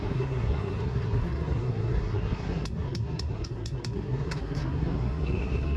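Steady roadside traffic noise with a low rumble and a constant hum, broken about three seconds in by a quick run of several sharp clicks.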